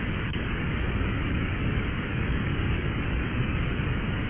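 Steady hiss of 80-meter band noise from an Elecraft K3S receiver in ESSB mode between transmissions, cut off sharply above about 4 kHz by the receiver's filter. A faint click about half a second in.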